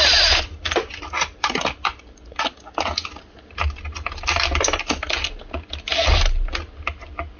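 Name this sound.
drill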